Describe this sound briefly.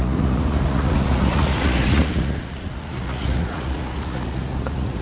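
Wind buffeting the microphone, a heavy low rumble.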